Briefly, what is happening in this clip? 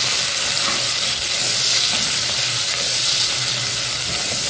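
Sliced onions sizzling as they fry in hot oil in an aluminium pressure cooker pot.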